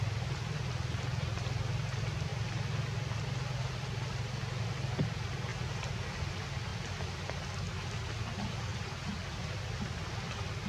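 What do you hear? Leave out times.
Steady outdoor background of low rumble and hiss.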